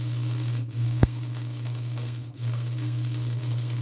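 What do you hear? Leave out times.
Electric arc welding: a continuous crackling hiss over a steady low hum.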